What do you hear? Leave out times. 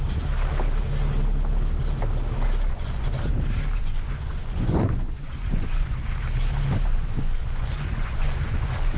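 Wind rushing over an action camera mounted on a 4x4 off-roader, over the steady drone of the vehicle's engine and its tyres on a muddy track.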